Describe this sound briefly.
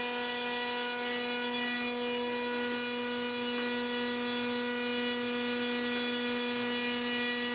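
RC prop drive (an 1800 KV NTM brushless motor) spinning a 7.5-inch propeller through a long drive shaft extension in small ball bearings. It runs with a steady high whine.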